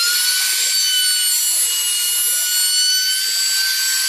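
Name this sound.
CNC router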